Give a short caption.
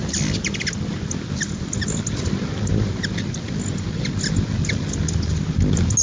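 Several hummingbirds at a feeder giving many sharp, high chip calls and quick squeaky chatters.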